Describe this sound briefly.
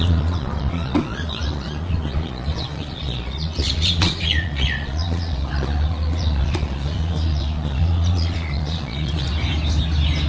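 Street ambience: small birds chirping over a steady low traffic hum.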